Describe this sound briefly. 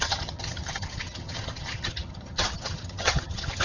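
Plastic trading-card pack wrapper crinkling irregularly as gloved hands open it and handle the cards.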